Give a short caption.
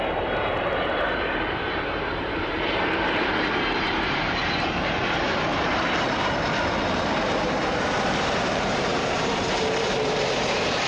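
Boeing 767-300ER airliner's twin jet engines running on a landing approach as it flies past. A whine glides down in pitch as it passes, and the sound is loudest mid-way.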